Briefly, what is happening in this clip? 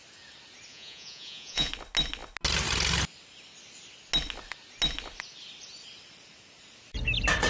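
Small knocks, clicks and clinks of toy plastic pieces being handled and set down: model blocks and a plastic railway track. The sounds come one at a time at irregular gaps.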